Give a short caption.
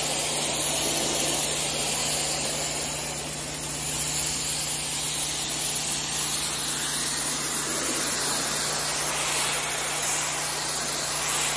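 Pressure washer's motor running steadily.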